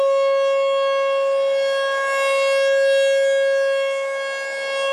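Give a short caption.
American Signal T-128 outdoor warning siren sounding a steady, unwavering tone during a tornado siren test.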